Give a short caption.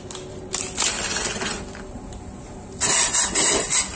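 Plastic instant-noodle packets and seasoning sachets crinkling and tearing as they are opened and squeezed out, in repeated bursts with quieter pauses between.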